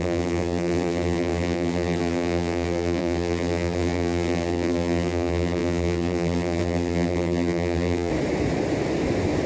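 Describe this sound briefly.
Steady wind buffeting the microphone over the continuous wash of surf breaking on a sandy beach.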